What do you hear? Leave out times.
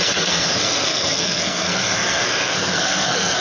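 Steady hiss.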